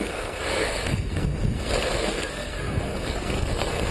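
Wind rushing over the microphone of a camera carried downhill on skis, a steady low rumble with the hiss of skis sliding on packed snow.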